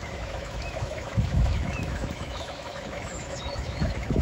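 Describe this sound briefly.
Steady background hiss like trickling or running water.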